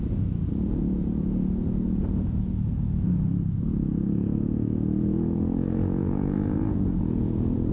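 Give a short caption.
Benelli TRK 502X's parallel-twin engine heard from the rider's seat while under way, its pitch climbing and easing with throttle and gears.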